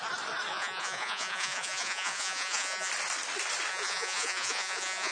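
A live audience applauding steadily, with some laughter at the start.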